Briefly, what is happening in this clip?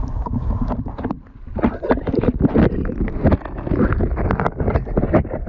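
Shallow creek water sloshing and splashing irregularly as someone wades through it, with low wind buffeting on the microphone.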